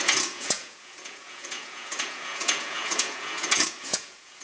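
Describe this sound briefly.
3 HP I.H.C. Famous vertical air-cooled hit-and-miss engine running.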